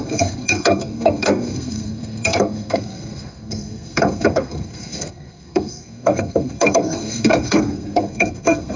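A steel combination wrench clicking and clinking against a nut on a steering linkage joint as the nut is worked loose. The clicks come in short runs of a few sharp strikes, with pauses between them as the wrench is repositioned.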